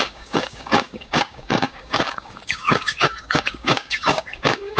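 Mouthful of frozen matcha ice being chewed close to a clip-on microphone: crisp, regular crunches, about three a second.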